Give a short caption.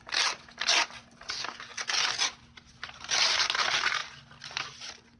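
A manila paper envelope being torn open by hand: paper ripping and crinkling in uneven bursts.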